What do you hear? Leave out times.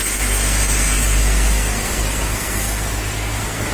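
Motor traffic on a town street.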